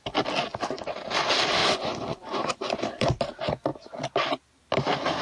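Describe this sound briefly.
Scraping and rustling in irregular bursts, broken by short silent gaps, with a few sharp clicks.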